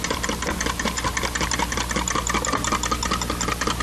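Wire whisk clicking rapidly and lightly against the sides of a glass measuring cup, whisking olive oil into white wine and vinegar for a vinaigrette.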